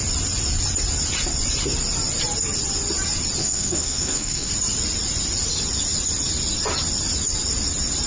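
Insect chorus in tropical forest: a steady high-pitched buzz with a short chirp repeating about once a second.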